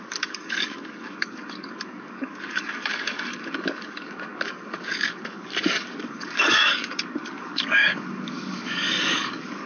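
Sipping through a straw from a plastic fountain-drink cup, with small clicks of ice and lid. About six and a half seconds in comes a loud, breathy vocal sound, followed by a second one about a second later.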